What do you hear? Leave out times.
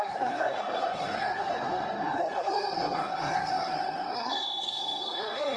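A basketball game in a large sports hall: a ball being dribbled and bouncing on the wooden court, with players calling out.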